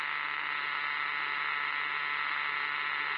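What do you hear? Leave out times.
Small model-helicopter engine of a vintage GMP Rebel RC helicopter running with its rotor turning, a steady buzzing drone.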